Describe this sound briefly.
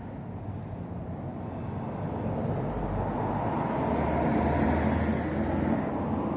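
A road vehicle passing by.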